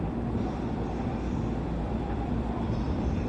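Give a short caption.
Yokosuka Line electric commuter train beside the platform, its machinery giving a steady low hum with faint higher tones over the station's background noise.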